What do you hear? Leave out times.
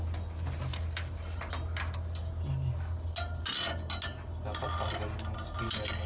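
Metal clinks and scrapes as a flexible metal-sheathed probe knocks and rubs against the fan blades of a Hawker 900XP's engine, in scattered clicks.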